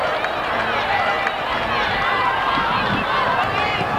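Football-ground sound at a match: many overlapping voices of spectators and players calling and shouting, with no single clear talker.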